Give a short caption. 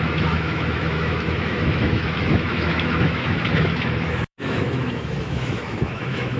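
Bus engine humming steadily with road noise, heard from inside the moving bus.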